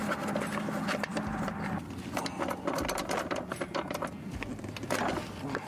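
Hand work on a tractor's loader joystick and control handle: a busy run of small clicks, taps and scrapes. A steady low hum plays under the first two seconds and then stops abruptly.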